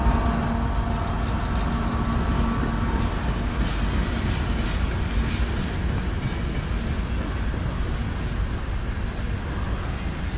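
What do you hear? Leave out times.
A loaded coal train rolling past.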